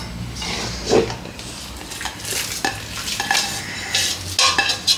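A stainless steel pot and a glass baking dish being handled: soft knocks and scrapes, then one sharp ringing clink near the end as the pot is tipped over the dish to turn out the raw meatloaf mixture.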